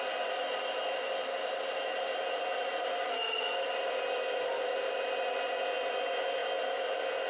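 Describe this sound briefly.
1:8 scale RC Caterpillar 390D model excavator's hydraulic system running: a steady motor-and-pump whine made of several held tones.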